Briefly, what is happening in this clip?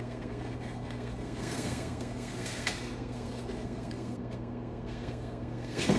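Wood-router spindle on a homemade gantry CNC router cutting a template out of OSB sheet: a steady high-speed whine with cutting noise.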